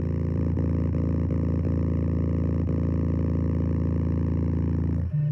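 boAt Stone 1200F Bluetooth speaker at full volume playing a bass-boosted track: a long, deep, sustained bass drone with faint ticks of the beat over it. Near the end it switches to a choppy, pulsing bass line.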